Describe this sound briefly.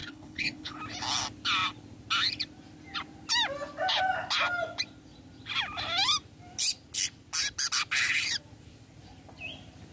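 Long-tailed shrike (cendet) singing in clusters of short, sharp, high calls with a few harsher, lower phrases, broken by brief pauses.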